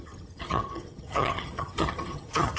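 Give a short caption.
Flarp noisy putty squeezed by hand in a plastic tub, giving several faint, short squelching noises at irregular intervals.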